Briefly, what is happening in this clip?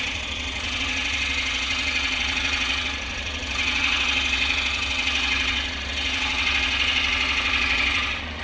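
Scroll saw running, its reciprocating blade cutting through a wooden dovetail tail board.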